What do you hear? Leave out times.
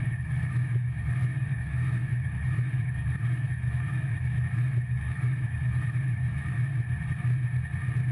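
Supercharged drag-racing engine of a Chevy LUV pickup running steadily and loudly as the truck cruises at low speed, heard from inside the cab.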